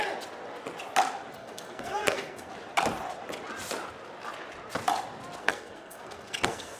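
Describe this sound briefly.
Paddles striking a plastic pickleball in a fast singles rally.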